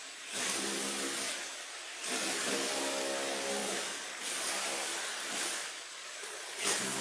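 Handheld angle grinder grinding down a high spot in a concrete floor screed, its motor whine and grinding hiss rising and easing about five times as it is pressed on and let off.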